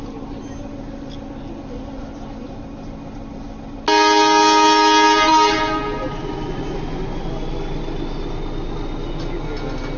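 The Nilgiri toy train's diesel locomotive sounds its horn once, loud and lasting nearly two seconds, about three and a half seconds in, and then cuts off sharply. The steady rumble of the train runs underneath.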